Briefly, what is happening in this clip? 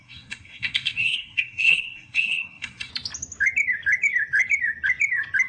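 Cucak ijo (green leafbirds) calling: sharp chips and short falling whistled notes, a few held whistles.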